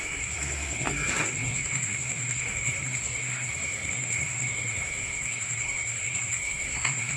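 A steady low machine hum with a high-pitched whine, and a few light knocks of a wooden spatula against a nonstick frying pan as spaghetti is stirred in it, about a second in and again near the end.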